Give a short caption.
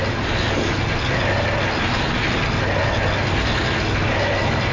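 Indoor bike trainer whirring steadily under hard pedalling at high cadence, with a low steady hum.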